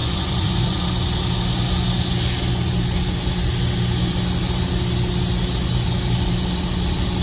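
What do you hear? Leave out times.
2x72 belt grinder running steadily with a 50-grit belt on the platen, its motor hum under a constant hiss as mammoth ivory is ground flat against it.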